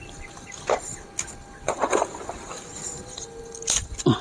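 Knife chopping and splitting a small wooden stick: about five separate sharp cracks and taps, the loudest about half a second in and about three and a half seconds in.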